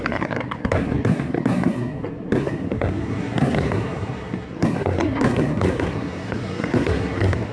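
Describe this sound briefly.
Aerial fireworks shells bursting overhead.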